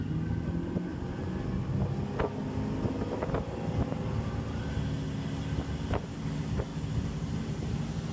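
The 300 hp MerCruiser 350 MAG V8 sterndrive of a 2008 Sea Ray 240 Sundeck running steadily with the boat under way, with wind on the microphone. A few short, sharp knocks come through, about two, three and a half and six seconds in.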